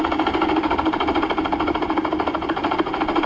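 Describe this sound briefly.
Robinson R44 Raven I helicopter heard from inside the cabin with the doors off: a rapid, even rotor chop over the steady drone of its Lycoming O-540 engine, at high power in a slow, low approach.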